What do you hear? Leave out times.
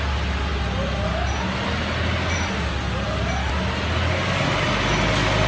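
Forklift running with a steady low engine hum and faint rising and falling whines.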